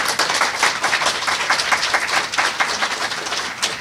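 Audience applauding, many hands clapping, slowly thinning out toward the end.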